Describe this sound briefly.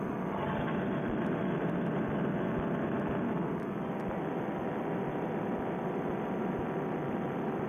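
Paramotor's two-stroke engine and propeller running steadily in flight, with a few steady tones in the drone.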